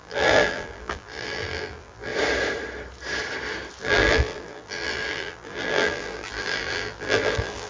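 A man breathing heavily and rhythmically close to the microphone, one loud breath roughly every second, winded from climbing stairs.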